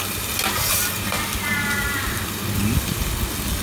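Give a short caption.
A metal spoon clinking repeatedly against a ceramic mug as a drink is stirred, over the steady sizzle of ham frying in a pan.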